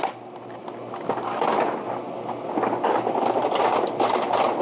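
A sharp plastic click just after the start, then a few seconds of rustling and small clatters as plastic Nerf blasters are handled and rummaged through, growing busier toward the end.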